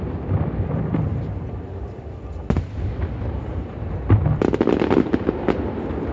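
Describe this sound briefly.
Aerial fireworks going off in a continuous barrage: booming shell bursts and sharp cracks and crackles.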